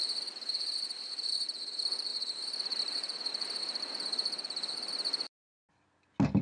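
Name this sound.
cricket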